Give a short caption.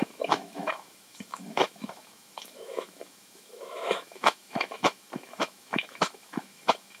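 Close-miked eating of instant ramen noodles.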